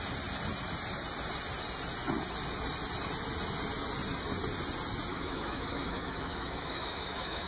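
Steady high-pitched hiss of spray escaping under pressure from a torn line at the front of a Renault truck.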